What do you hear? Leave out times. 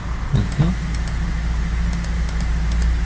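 A series of light computer clicks as the moves of a Go game record are stepped forward in a review program, over a steady low electrical hum.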